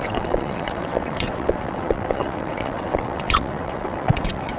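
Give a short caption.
Close-miked chewing of boiled potato.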